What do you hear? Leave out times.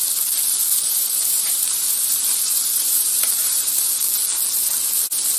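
Sliced marinated beef and mushrooms sizzling steadily on a hot domed grill plate, with a few faint pops.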